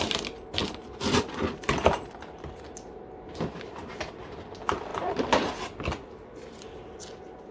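Sticker seals on a cardboard kit box being picked at and torn open by fingernails, in short scratching and tearing sounds with rustling of the box and its plastic parts tray.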